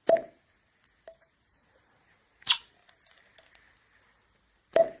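Foley for an eye being pulled out of a head: three short, sharp snaps about two and a half seconds apart, made by twisting a pale stalk close to the microphone.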